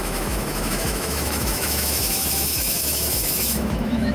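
Wet sand and small pebbles swishing in a handheld plastic sifter swirled through a shallow puddle: a steady hiss that grows louder about halfway through and cuts off sharply near the end.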